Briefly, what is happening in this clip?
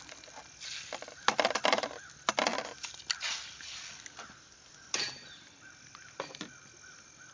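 Wooden spoon and tongs clicking and scraping in a skillet over a small wood-burning stove.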